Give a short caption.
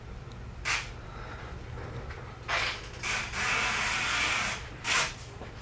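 Hands handling small differential parts as a cross pin is fitted.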